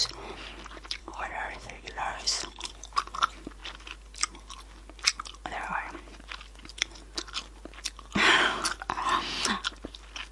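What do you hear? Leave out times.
Close-miked open-mouthed chewing of Chupa Chups Tutti Frutti bubble gum.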